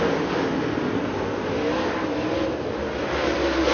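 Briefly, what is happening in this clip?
Super Late Model dirt race cars' V8 engines running at speed around the oval, the engine note rising and falling.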